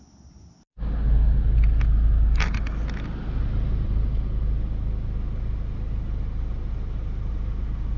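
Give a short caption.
Crickets chirping in a steady high drone with a few bird chirps.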